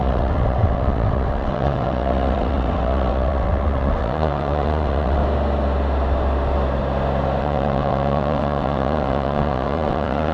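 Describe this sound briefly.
Can-Am Spyder three-wheeled motorcycle running at road speed: a steady engine and road hum whose pitch wavers slightly.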